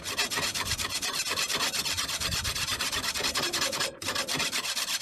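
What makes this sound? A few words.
angle grinder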